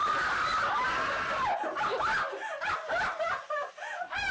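Loud, high-pitched shrieking laughter from young women, coming in broken bursts that start abruptly and keep breaking off and restarting.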